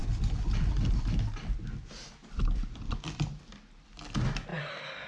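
A dull kitchen knife cutting through a striped bass behind the head on a wooden cutting board: low rubbing and sawing, then a couple of sharp knocks, the loudest about four seconds in, as the blade chops down through the backbone.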